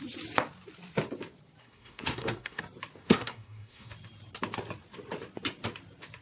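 Plastic household containers and lids being handled and set down: a scatter of light clicks, knocks and rustles, several a second, with brief pauses.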